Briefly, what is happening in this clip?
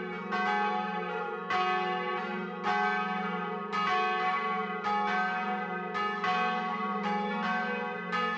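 Several church bells, cast by Cornille-Havard in 1919, ringing together in full swing.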